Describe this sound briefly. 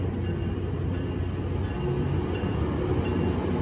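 A Tri-Rail commuter train rolls past close by.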